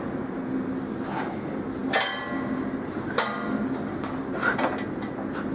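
Wire mesh welding machine running with a steady hum. It gives two sharp metallic clanks that ring on, about two and three and a half seconds in, with lighter clicks between.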